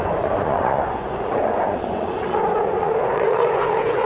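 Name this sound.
jet engine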